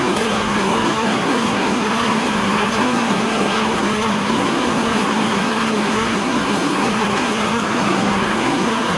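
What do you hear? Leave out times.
Tamiya Wild Willy 2 RC truck driving, heard from its onboard camera: a steady whine and hum of its electric motor and gearbox, with tyre noise, holding an even pace throughout.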